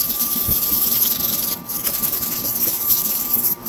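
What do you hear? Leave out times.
Fine-grit wet sandpaper disc rubbed by hand over a plastic headlight lens, smoothing its yellowed, oxidized surface.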